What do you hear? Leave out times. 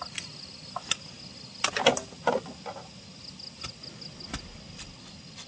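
Frequent sharp, irregular clicks and knocks.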